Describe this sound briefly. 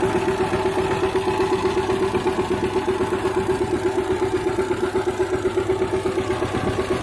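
Power tiller's single-cylinder diesel engine running steadily with an even chugging pulse.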